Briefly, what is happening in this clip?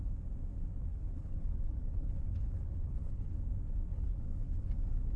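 Steady low rumble of engine and road noise from a truck driving at road speed, heard from inside the cab.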